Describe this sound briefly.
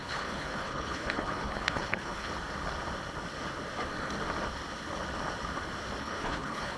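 Steady rush of wind and water along a windsurf board under sail, with wind buffeting the microphone.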